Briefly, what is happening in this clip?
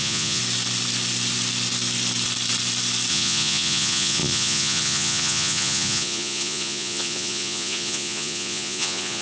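Kkakdugi (radish kimchi) fried rice sizzling in a pan while a wooden spatula stirs and scrapes through it.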